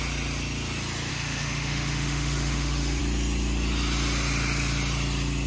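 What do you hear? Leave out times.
Pressure-washing rig's engine running steadily. Over it runs a constant hiss from a wand spraying house-wash solution onto inflatable kayaks.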